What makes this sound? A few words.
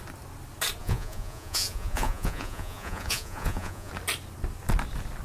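handling noise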